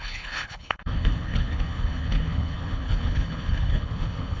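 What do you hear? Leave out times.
Kawasaki Vulcan 900 LT's V-twin engine running steadily with the motorcycle under way on the road, heard from the rider's seat.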